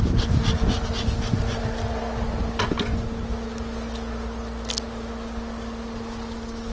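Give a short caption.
Steady hum of a strong honeybee colony in an opened hive, with scattered clicks and knocks of frames being handled.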